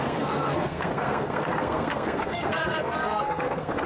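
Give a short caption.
A towing motorboat's engine runs with a steady hum under wind buffeting the microphone and the rush of wake water.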